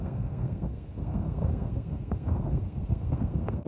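Wind buffeting the phone's microphone: a loud, gusting low rumble that rises and falls unevenly. A short knock near the end.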